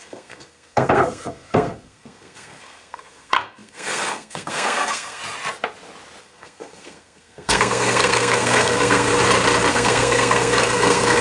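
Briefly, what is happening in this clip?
A few scattered knocks and scrapes of a wooden board being handled and marked by hand.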